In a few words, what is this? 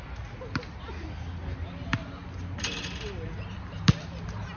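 knocks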